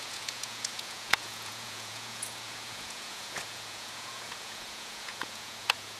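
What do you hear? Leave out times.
Scattered clicks, scuffs and knocks of a person and a dog scrambling up loose rocks and branches.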